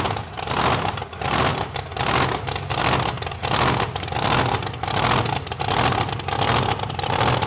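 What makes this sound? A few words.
truck engine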